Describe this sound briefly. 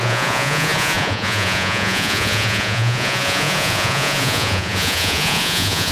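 Several demolition derby cars' engines running loud at once, revving up and falling off again in overlapping waves as the cars drive and push against each other on the dirt.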